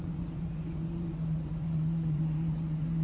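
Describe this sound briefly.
2001 GMC W350 cab-over dump truck's 5.7-litre gasoline V8 running steadily while the dump bed lowers.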